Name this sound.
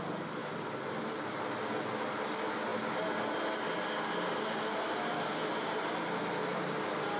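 machinery hum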